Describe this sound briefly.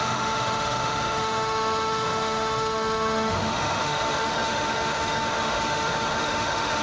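Wood sawdust pallet hot press machinery running: a steady mechanical hum made of several tones over a bed of noise.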